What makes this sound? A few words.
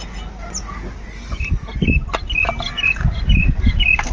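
kitchen knife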